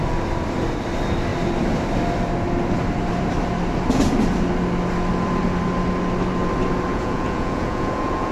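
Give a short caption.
Tobu 9000 series electric train running, heard from inside the car: the motor whine slowly rises in pitch as the train gathers speed, over a steady rumble of wheels on rail.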